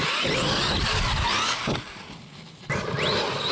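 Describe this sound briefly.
Traxxas electric RC monster truck driven hard across grass, its motor and gear whine rising and falling in repeated bursts of throttle, with short lulls between runs.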